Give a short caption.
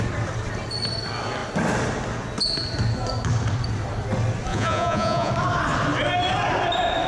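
Basketball game on a hardwood gym floor: the ball bouncing in repeated knocks, sneakers giving short high squeaks, and players' voices, all echoing in the large hall.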